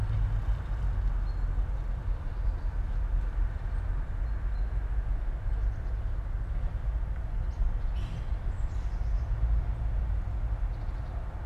all the mornings of the ... - jul 29 2013 monday 07:20